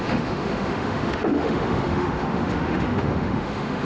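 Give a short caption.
Steady wind and movement noise on the microphone, broken by three sharp knocks.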